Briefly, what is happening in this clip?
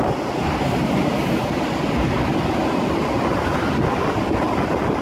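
PKP Intercity electric locomotive moving away along the track, its running and wheel noise mixed with wind buffeting the microphone.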